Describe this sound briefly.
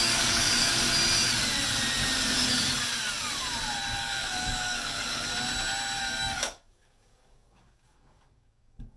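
DeWalt cordless drill with a larger bit, boring out and rounding two holes in the wall.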